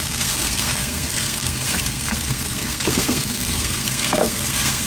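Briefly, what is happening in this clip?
Fried rice sizzling in a nonstick wok as it is stirred and broken up with a plastic spatula: a steady frying hiss, with a handful of short taps of the spatula against the pan.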